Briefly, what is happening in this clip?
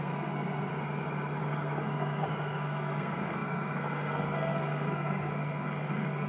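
Steady low mechanical hum with an even noise over it, unchanging throughout.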